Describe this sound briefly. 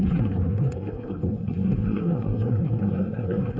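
Scuba regulator breathing underwater, heard close.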